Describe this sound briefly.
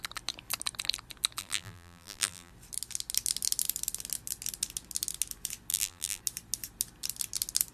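Close-miked ASMR handling sounds of fingers working a liquid lipstick tube and other makeup.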